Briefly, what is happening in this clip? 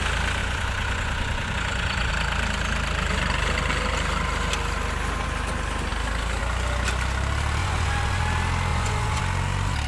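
Mahindra B275 DI tractor's three-cylinder diesel engine running steadily under load while puddling deep mud with a cultivator.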